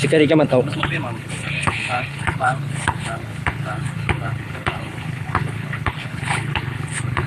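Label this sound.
basketball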